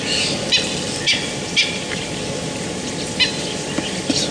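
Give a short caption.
Birds calling.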